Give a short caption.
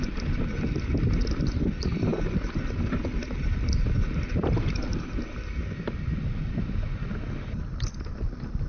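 Mountain bike rolling fast over a rocky dirt singletrack: continuous tyre rumble with the bike rattling and clattering over rocks and roots, and wind buffeting the microphone.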